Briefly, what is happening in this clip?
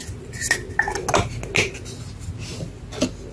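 Plastic lipstick tubes being handled and opened by hand.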